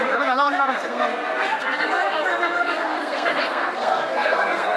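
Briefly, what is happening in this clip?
Several people talking over one another, a continuous babble of overlapping voices.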